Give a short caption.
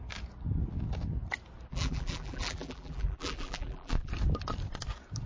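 Dry dead branches cracking and scraping as they are snapped and pulled from a driftwood brush pile: irregular sharp cracks with rustling and scraping between them.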